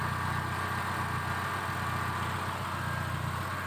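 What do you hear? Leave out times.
Old carburetted car engine idling steadily.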